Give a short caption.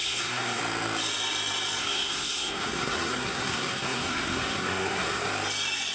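Troy-Bilt four-stroke sidewalk edger running under load, its two carbide-tipped circular saw blades grinding into a tree stump. The engine note sags and climbs again several times as the blades bite and free up.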